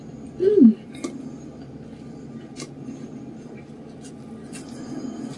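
A short falling 'mm' from a person's voice about half a second in, then quiet close-up chewing with scattered light clicks and crackles as fingers pick at fried tofu and egg on a metal plate.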